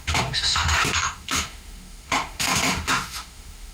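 Keystrokes on a computer keyboard in a few short bursts, with brief pauses between them.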